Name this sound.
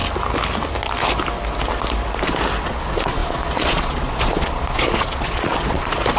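footsteps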